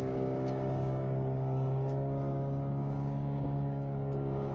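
Small fishing boat's outboard motor running at a steady speed, a constant pitched drone with an even low rumble beneath it.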